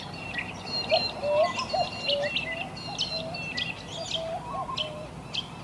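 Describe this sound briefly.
Dawn chorus of native Australian birds, many chirping and calling at once with quick high notes.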